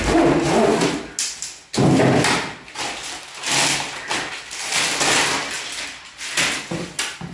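Cardboard box and plastic wrapping rustling and scraping in several bursts as ceiling fan blades are slid out of their box and unwrapped.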